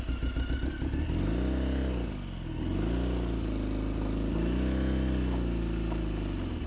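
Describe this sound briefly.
Ural Gear Up's 750 cc air-cooled flat-twin engine pulling the sidecar rig along, its revs rising and falling again and again as the throttle is opened and closed.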